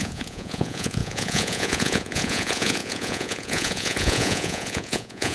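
Crinkly plastic food packaging rustled and crackled by hand without pause, loudest in the middle and easing near the end.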